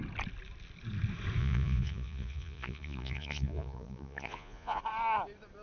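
Sea water washing around an action camera dunked under the surface: a splash, then a low muffled rumble under water, then a few sharp splashes and knocks as it comes back up. A person calls out briefly near the end.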